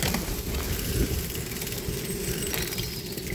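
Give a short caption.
Bicycle rolling over a rutted dirt and gravel track: a steady rumble of tyres and rattle of the bike, with a few sharp knocks from bumps.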